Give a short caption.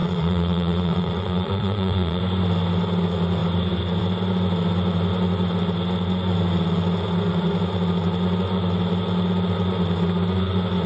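Quadcopter's electric motors and propellers buzzing steadily, heard close up from the camera mounted on the craft. The hum wavers slightly in pitch as the craft manoeuvres.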